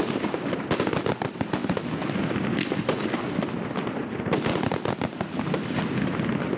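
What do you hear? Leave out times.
Large fireworks display: aerial shells bursting in quick succession, a dense crackle with many sharp bangs.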